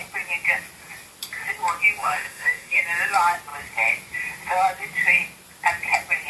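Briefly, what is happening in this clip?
An elderly woman's voice on a recorded voicemail message, played back through a mobile phone's small speaker, thin and narrow in sound like a phone line.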